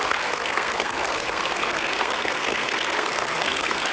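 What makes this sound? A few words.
applause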